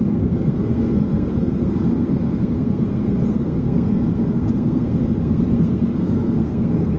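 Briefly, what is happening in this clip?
Steady cabin noise of a Boeing 737-800 in flight, heard inside the cabin: the hum of its CFM56 jet engines and the rush of air along the fuselage, even and unchanging, with most of its weight low down.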